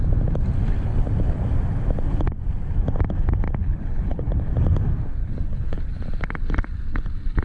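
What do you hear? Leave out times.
Wind buffeting a handlebar-mounted camera's microphone as a mountain bike rolls quickly down a dirt road, with clusters of sharp rattles from the bike jolting over bumps.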